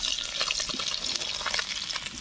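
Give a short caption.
Koi fish frying in hot mustard oil in an iron kadai, the oil sizzling steadily with a constant crackle of small pops. A metal spatula scrapes and clinks against the pan as the fish are lifted out.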